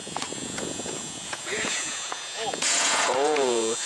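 A few faint, sharp knocks of a basketball bouncing on an outdoor hard court. Near the end comes a loud, drawn-out vocal exclamation with a wavering pitch.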